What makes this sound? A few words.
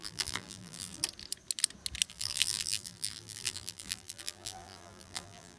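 poker chips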